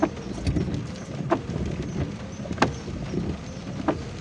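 Inside a slow-moving car in the rain: the low rumble of the engine and wet road under a regular knock from the windscreen wiper, four evenly spaced knocks about one and a quarter seconds apart.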